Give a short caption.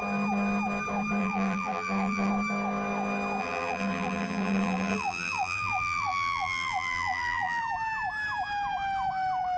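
Fire truck siren running in a fast yelp.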